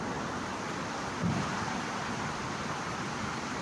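Steady rush of river water pouring fast over a low causeway weir, with one short thump about one and a half seconds in.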